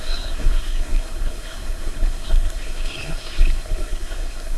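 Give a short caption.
Dog sulky rolling over a concrete footpath, heard through a camera mounted on the cart: a low rumble with irregular thumps as the wheels jolt over the pavement, under a faint steady tone.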